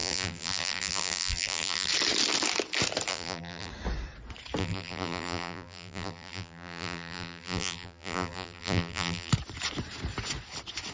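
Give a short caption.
Plastic wrapping being torn off a deck of board-game cards.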